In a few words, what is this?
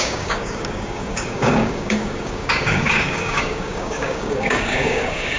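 engine assembly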